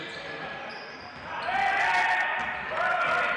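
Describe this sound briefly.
A basketball game being played.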